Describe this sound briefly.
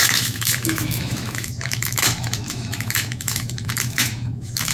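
Foil trading-card pack wrapper being torn open and crinkled, with irregular crackling and clicks throughout, over a steady low hum.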